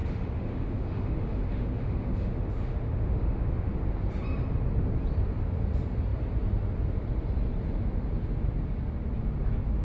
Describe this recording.
Sitting in the park, The distant sound of airport, Traffic Sound, Aircraft flying through, Binaural recordings, Zoom H4n+ Soundman OKM II